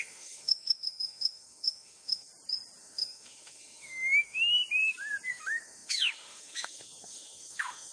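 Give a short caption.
White-rumped shama singing.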